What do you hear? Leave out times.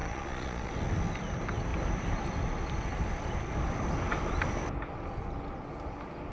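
Wind rushing over the camera microphone and tyre noise from an e-bike rolling along a paved trail, with a few small ticks.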